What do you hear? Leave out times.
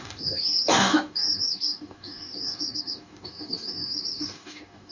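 Domestic chicks peeping almost continuously in quick runs of high, short chirps, with a few sharp knocks.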